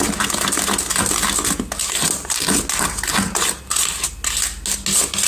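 Silicone spatula stirring and scraping runny cake batter around a stainless steel bowl, in quick, irregular scraping strokes.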